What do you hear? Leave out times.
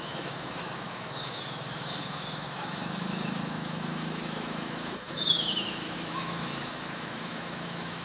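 A steady, shrill chorus of insects in tropical forest, held without a break, with a few faint clicks here and there.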